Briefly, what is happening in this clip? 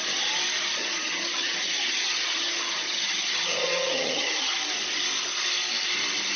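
Sheep bleating on and off.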